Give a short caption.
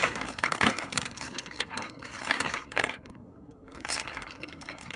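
Steel anchor chain (3/8-inch BBB) clinking and rattling as it is hauled by hand around a windlass gypsy and piled on deck.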